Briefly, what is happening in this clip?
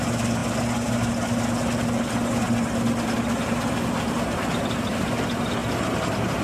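New Holland TX62 combine harvester running while harvesting wheat: a steady drone of its diesel engine and threshing machinery.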